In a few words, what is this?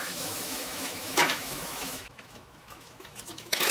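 water tap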